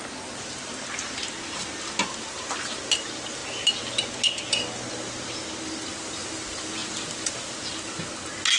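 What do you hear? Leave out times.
A metal spoon clinking and scraping against a small glass jar as food is scooped out.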